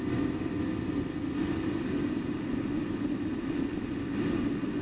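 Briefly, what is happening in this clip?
Koenigsegg Regera's twin-turbo V8 hybrid powertrain under full-throttle acceleration from a standstill.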